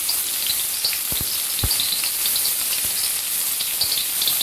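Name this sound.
frying onion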